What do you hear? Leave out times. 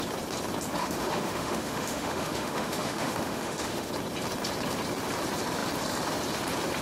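Steady rain: an even hiss with faint drop ticks scattered through it.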